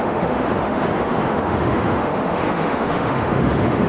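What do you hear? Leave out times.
Steady wind noise buffeting an action camera's microphone as it descends under an open tandem parachute canopy.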